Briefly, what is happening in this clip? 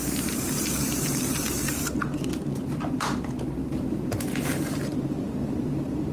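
Fluffy slime being squeezed, kneaded and pulled apart by hand, giving bursts of sticky crackling and popping clicks with quieter stretches between.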